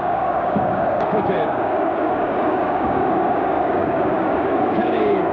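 Rugby stadium crowd noise: a steady, loud din of many voices, with chanting in it.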